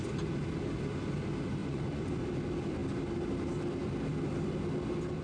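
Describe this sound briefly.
Inside the cabin of a Boeing 737-800 taxiing on the ground: its CFM56 engines running at idle, a steady rumble with a low droning hum.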